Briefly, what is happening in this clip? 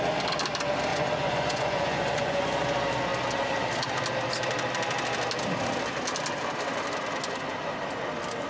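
Light aircraft's engine and propeller, heard loud and steady from inside the cabin as the plane runs along a sand beach.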